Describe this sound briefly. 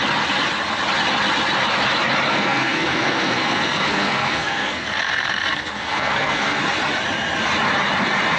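Drill-powered ice auger boring a hole through lake ice, the drill motor running under load as the spiral blades churn up ice shavings.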